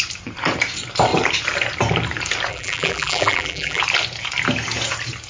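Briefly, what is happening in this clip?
Wooden spoon stirring pasta into a thick cheese béchamel in an enamelled pot: wet, squelching strokes in an irregular rhythm.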